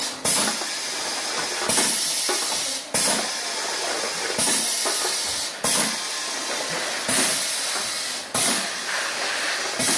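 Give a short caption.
Semi-automatic pneumatic piston filling machine cycling as it doses cream into jars.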